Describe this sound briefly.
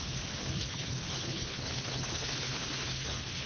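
Sliced peppers and onions sizzling on a Blackstone flat-top griddle, a steady frying hiss.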